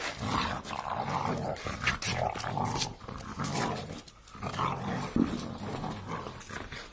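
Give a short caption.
Rottweiler play-growling as it mouths and jumps at a boy's hands: rough-housing, not aggression. The growling comes in long runs with a few brief pauses.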